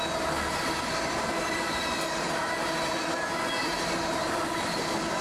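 Empty steel coal hopper cars of a freight train rolling past: a steady, loud rumble of wheels on rail with constant ringing tones over it.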